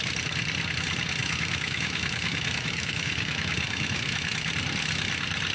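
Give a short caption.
John Deere 60's two-cylinder engine running under load with a steady, rapid exhaust beat as the tractor pulls the sled down the track.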